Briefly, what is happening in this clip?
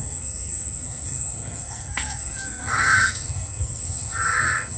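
Crows cawing faintly over near silence.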